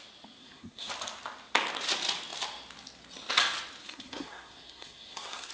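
Irregular scuffing and crunching footsteps on a debris-strewn floor, in uneven bursts, the loudest about two and three and a half seconds in.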